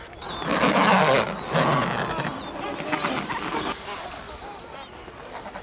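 A seal's harsh, honking call about a second in, followed by a shorter, weaker one, with thin high bird chirps around it.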